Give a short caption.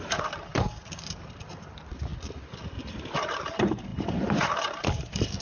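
Stunt scooter clattering on rough asphalt during tailwhip tries.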